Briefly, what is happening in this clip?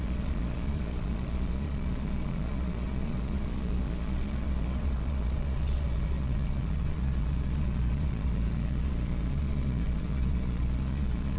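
Steady low rumble of a car driving.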